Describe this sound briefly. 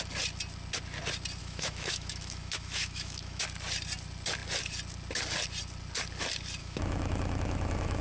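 John Deere 755 compact tractor's diesel engine running.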